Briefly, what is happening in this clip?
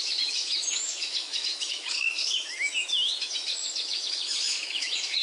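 Small birds chirping and twittering in a dense chorus of many short, quick calls.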